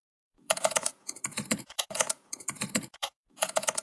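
Computer keyboard typing: quick runs of key clicks in several bursts with short pauses between them, starting about half a second in.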